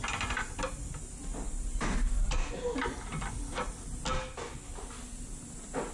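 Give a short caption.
Hand-tool work on a car's underside: a dozen or so sharp metallic knocks and clanks, spaced irregularly.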